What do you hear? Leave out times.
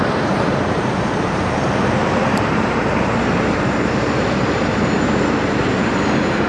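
Semi-truck diesel engines running as tractor-trailers pull slowly past one after another.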